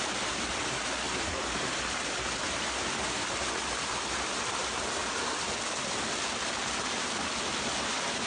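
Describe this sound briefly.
A small waterfall running steadily, two thin falls splashing down the rock into a pool.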